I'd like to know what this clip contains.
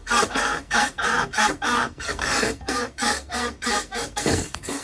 Sound effects > Objects / House appliances
Squeeking Sound of a chair
It's a chair squeeking, but sounds like any other queek of a hinge
comic, chair, squeeking, squeek, comicalsound, fun, mechanic